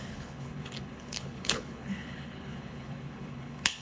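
Cooked crab leg shells cracking and snapping as they are broken apart by hand: a few sharp cracks with small crackles between, the loudest crack near the end.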